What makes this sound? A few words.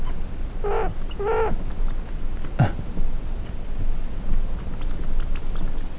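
dog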